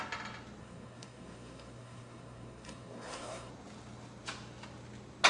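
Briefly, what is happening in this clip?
Scattered knocks and clinks of a frying pan and spatula being handled on a portable gas burner, one clink ringing briefly like metal.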